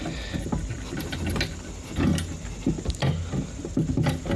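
Knocks and rattles of a sprayer's metal handle tubes being worked into the sockets of its plastic tank frame, about five short strikes, the loudest about two and three seconds in, over a steady low hum.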